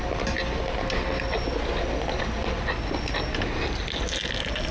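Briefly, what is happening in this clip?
A person chewing and biting food, with scattered small clicks and crunches.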